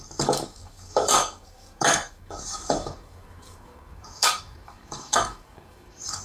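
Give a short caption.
Hands squeezing and mixing mashed boiled raw banana with spices in a stainless steel bowl: soft squishing and rustling.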